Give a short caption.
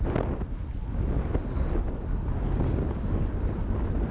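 Wind buffeting a helmet-mounted GoPro HERO4 as a mountain bike descends singletrack at speed, over a constant rumble of tyres on dirt. The bike knocks and rattles irregularly as it goes over rough ground.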